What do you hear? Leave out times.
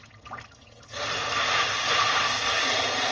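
Water jetting from a hose spray nozzle onto a plastic table, rinsing raw pig chitterlings.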